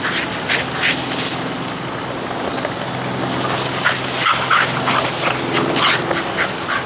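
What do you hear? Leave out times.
Two young dogs play-fighting, making short, scattered play vocalisations.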